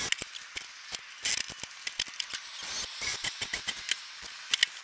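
A cordless drill driving screws into a wooden support block and hinge, heard as rapid, thin, high-pitched clicks and rattles with no low end, as if the footage were sped up.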